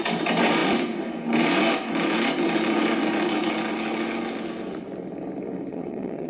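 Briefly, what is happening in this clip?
Simulated diesel engine sound from a Sense Innovations ESS One sound module in an RC model tractor, still playing a stock sound file not yet matched to this tractor.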